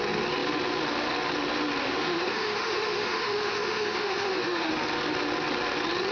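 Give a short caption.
Blendtec high-speed blender running at full power, blending hemp seeds and water into milk.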